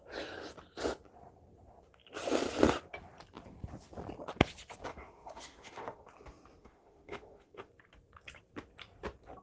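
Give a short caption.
Close-miked mouth sounds of a person eating: steady chewing with many quick, crisp crunches, as of pickled cucumber (oiji) and other crunchy pickled side dishes along with curry rice.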